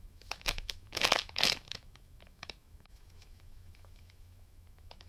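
Clear plastic packaging bag crinkling and rustling as a foam squishy toy is handled and slid out of it, loudest in a burst of rustles around one to two seconds in, then only faint scattered crackles.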